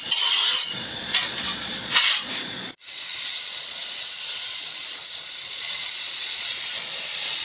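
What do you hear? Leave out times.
A cast brass piece pressed against a motor-driven buffing wheel, a rough rubbing noise that comes and goes.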